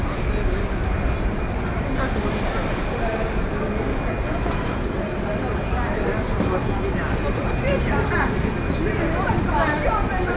Walking through the old neighborhoods, Traffic Sound, Shopping street sounds, The crowd, Bicycle brake sound, Trumpet, Brakes sound, Footsteps, Bicycle Sound, Motor vehicle sound, Binaural recording, Zoom H6+ Soundman OKM II
Huangpu, Shanghai, China, 25 November 2013